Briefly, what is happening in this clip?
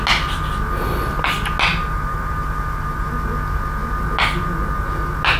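Chalk tapping and scratching on a blackboard as a formula is written.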